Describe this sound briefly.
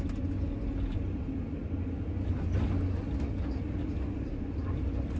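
Caterpillar 320D excavator's diesel engine and hydraulics running steadily under load, heard from inside the cab, as the bucket rakes and spreads crushed-stone fill. A few short scrapes and knocks from the bucket in the stone rise above the engine now and then.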